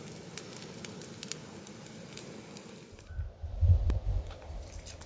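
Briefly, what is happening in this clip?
Wood fire crackling with frequent sharp pops.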